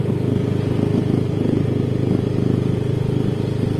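Motorcycle engine running steadily, an even low engine tone.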